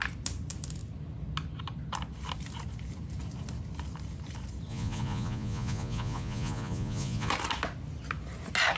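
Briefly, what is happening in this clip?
Light clicks and clinks of hand tools and metal hardware being handled at a motorcycle engine, scattered and irregular over a low steady room hum.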